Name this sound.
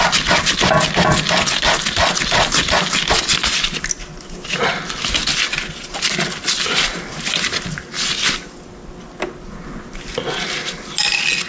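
hand tools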